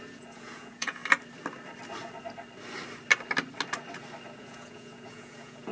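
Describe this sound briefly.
Plastic Lego bricks being handled and pressed together by hand: irregular sharp clicks and clacks.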